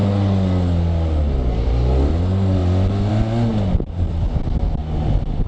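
Benelli TRK 502's 500cc parallel-twin engine running under way, its pitch rising and falling twice with the throttle; about four seconds in it drops to a lower, steadier note.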